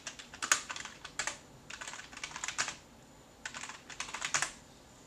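Typing on a computer keyboard in three quick bursts of key clicks separated by short pauses, stopping a little under a second before the end.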